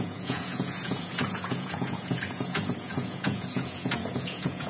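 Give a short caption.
Batter-coated potato vadas deep-frying in hot oil in a kadhai.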